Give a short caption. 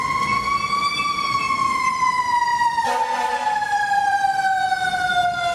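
Emergency-vehicle siren winding up quickly to a high pitch.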